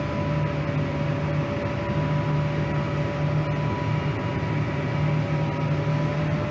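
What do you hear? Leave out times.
John Deere 8210 tractor's six-cylinder diesel running steadily, heard from inside the cab, a low drone with a steady whine over it.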